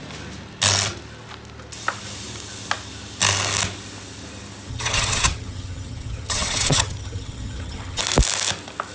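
Stick (arc) welder tacking a steel handle bracket onto a pressure cooker body: five short bursts of electrode arc crackle, each about half a second, roughly every second and a half, over a low steady welder hum.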